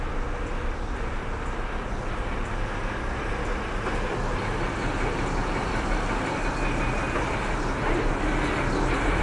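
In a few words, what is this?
coach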